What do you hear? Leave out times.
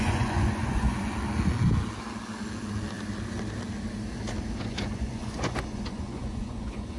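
Multirotor agricultural spray drone's propellers humming as it flies off along its planned route.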